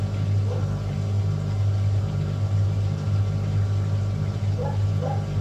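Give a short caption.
Beko bPRO500 washing machine running its calibration cycle: a steady motor hum as the empty drum turns.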